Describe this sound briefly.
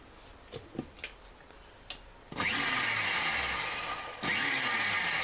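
Sujata mixer grinder run in three short pulses, its motor spinning up and winding down each time, blending a split egg-and-oil mayonnaise mix back into a fresh egg in the steel jar so that it thickens.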